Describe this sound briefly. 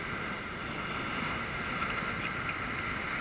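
Steady wash of surf breaking on rocks, with wind on the microphone.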